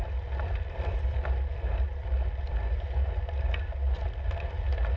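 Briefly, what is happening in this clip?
Steady low rumble of wind and road vibration on the microphone of a camera mounted on a road bike's handlebars while riding.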